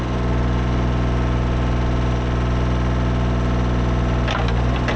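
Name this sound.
excavator engine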